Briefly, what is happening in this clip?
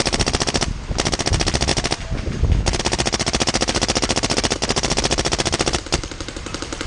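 Paintball markers firing in rapid strings of shots.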